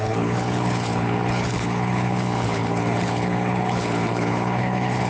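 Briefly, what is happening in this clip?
Tanaka brush cutter's small petrol engine running steadily at high speed, its pitch wavering and dipping briefly a couple of times.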